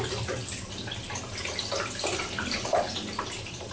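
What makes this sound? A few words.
water drip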